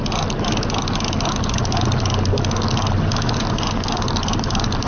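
A boat's engine running steadily, with fast, irregular ticking over it.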